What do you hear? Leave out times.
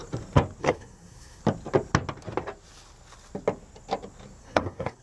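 Irregular metallic clicks and knocks, some with a short ring, as a screwdriver turns the fasteners on a Beechcraft Bonanza's side engine cowling and the cowl panel is loosened.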